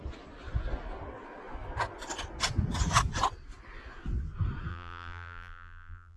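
Rubbing and rustling handling noise against the action camera's microphone, with a quick run of sharp clicks a little over one and a half seconds in, then a short rasping hiss.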